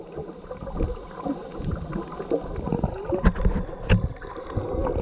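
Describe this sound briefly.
Water gurgling and sloshing as heard by a camera microphone held underwater, with scattered clicks and knocks.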